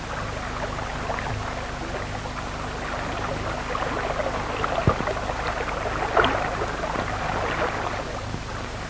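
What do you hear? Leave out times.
Fast, rocky river water rushing steadily over stones, under a steady low hum.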